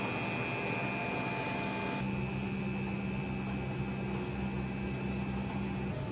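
ATE75 twin-screw extruder compounding and pelletizing line running: a steady machine hum with a few high, steady whines. The mix of the noise changes abruptly about two seconds in, and a low part of the hum drops away near the end.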